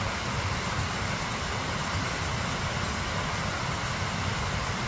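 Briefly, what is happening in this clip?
River water rushing steadily over a shallow rapid, an even, unbroken rush of noise.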